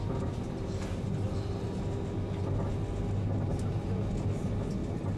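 Virgin Trains Pendolino (Class 390 electric train) running at speed, heard inside the passenger coach as a steady low rumble.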